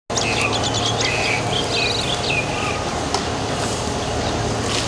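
Outdoor ambience: birds chirping and trilling over a steady low hum, starting abruptly about a quarter second in.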